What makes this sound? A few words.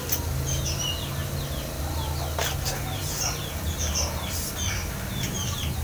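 bird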